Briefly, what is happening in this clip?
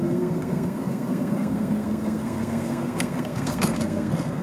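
Ride-on miniature railway locomotive running along the track.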